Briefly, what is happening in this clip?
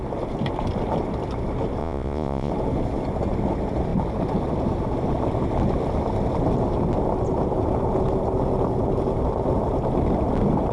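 Suzuki Jimny driving slowly over a stony gravel riverbed, with the engine running and the tyres crunching and rumbling over loose rocks.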